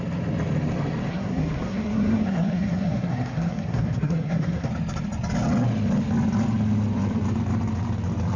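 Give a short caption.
1971 Dodge Dart drag car's 340 cubic-inch stroker small-block V8 running at idle and revved in several short blips, each rising and falling back.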